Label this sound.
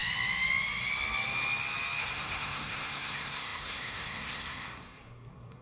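cordless screwdriver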